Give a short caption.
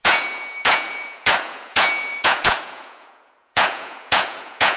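Glock 17 9 mm pistol fired in quick strings of two to six shots, each shot trailing off in a short echo.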